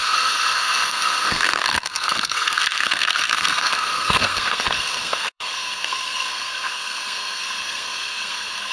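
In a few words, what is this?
waterfall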